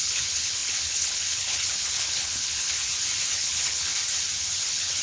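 Food sizzling steadily on a tabletop grill plate, a constant high hiss.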